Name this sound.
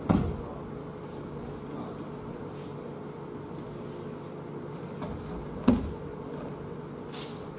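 breakfall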